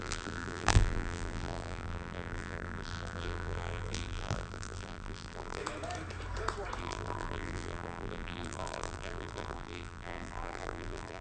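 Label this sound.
clicks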